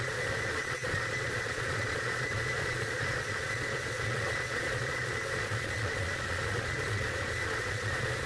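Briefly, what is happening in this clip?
Harsh noise wall: a dense, unchanging wall of distorted static, very loud, with a thin steady high tone on top and a low rumble underneath.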